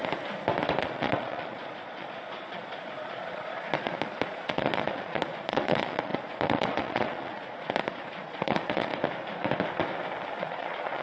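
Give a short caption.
Fireworks display.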